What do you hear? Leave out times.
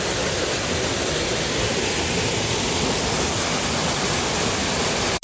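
Steady rush of whitewater cascading down a rocky gorge.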